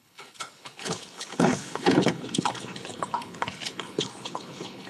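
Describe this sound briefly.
Chopsticks and spoons clicking against stainless-steel bowls, some knocks ringing as short metallic pings.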